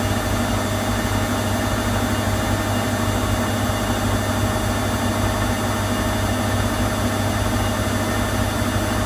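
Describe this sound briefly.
Schulthess Spirit 6155 front-loading washing machine running an empty spin: a steady motor hum with a thin, constant whine over an even rush of noise.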